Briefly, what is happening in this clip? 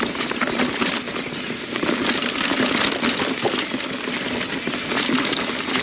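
Mountain bike riding along a rough dirt singletrack: a steady rush of tyre and trail noise with frequent knocks and rattles from the bike over roots and rocks, over a steady low hum.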